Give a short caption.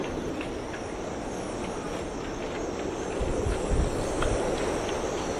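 Storm-force wind roaring through a marina's moored sailboats, with a thin, steady high whistle from the rigging and scattered sharp ticks.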